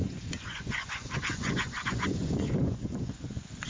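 An animal's call: a quick run of about ten short notes, around six a second, lasting about a second and a half, over a steady low rumble.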